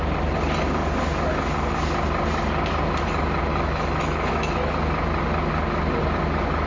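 Fire truck engine running steadily, a low even hum with a constant rushing noise over it.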